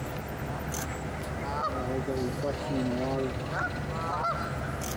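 Geese honking faintly, several short calls, over a low steady hum.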